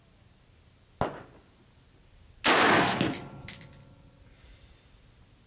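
Two gunshots at a range: a short sharp crack about a second in, then a louder shot from the AR-15 rifle with its 16-inch bull barrel and muzzle brake a second and a half later, followed by metallic clinking and ringing as it dies away.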